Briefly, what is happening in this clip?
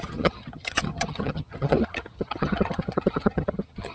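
Wiring loom and plastic footwell trim being handled by hand: an irregular run of clicks, taps and rustling as cables are fed and pressed in behind the trim panel.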